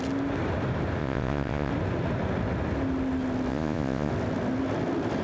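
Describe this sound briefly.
Wind rushing past an FPV glider's onboard microphone, with the glider's electric motor and propeller running low.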